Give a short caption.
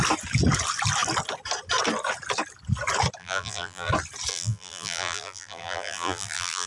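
Sea water sloshing and splashing against a small wooden boat's hull, with irregular small knocks and clicks.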